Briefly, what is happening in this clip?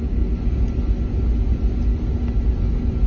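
Steady low rumble and hum inside the cabin of an Airbus A321neo taxiing with its engines at low thrust, with a few steady droning tones over the rumble.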